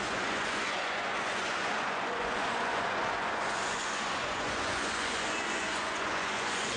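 Ice-rink ambience during a hockey game: a steady wash of noise with a faint low hum underneath.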